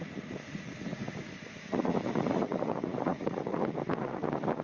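Wind buffeting the microphone on a sailboat's open deck: a rough, gusty rumble that grows stronger about two seconds in.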